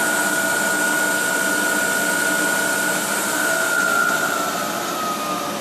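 Spindle of a Fryer MB-12 CNC bed mill starting in low gear. The whine of its motor and gears comes up to speed within a moment and holds steady, then slowly drops in pitch about two-thirds of the way through as the variable speed is turned down.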